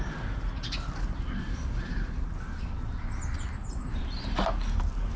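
Small handling noises of a carburettor and its rubber fuel line being worked by gloved hands, with one sharp click about four and a half seconds in, over a low steady rumble of wind and faint bird calls.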